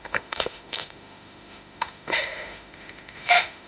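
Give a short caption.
Scattered clicks and taps of a small baby food jar and its lid being handled and twisted open.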